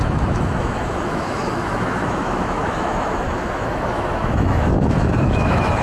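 Wind buffeting the microphone of a camera on a moving bicycle, over a steady hum of city street traffic. The wind gusts louder about four and a half seconds in.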